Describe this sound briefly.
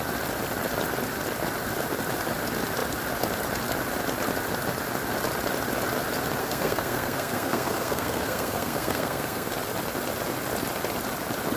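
Steady rain heard from inside an RV, a dense noise full of individual drops ticking.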